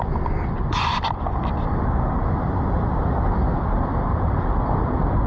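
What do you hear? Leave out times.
City street ambience: a steady hum of road traffic.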